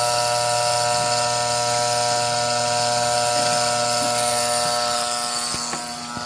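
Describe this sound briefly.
1945 Marx tinplate toy electric train running on its track: a steady electric buzz with a rattling hiss.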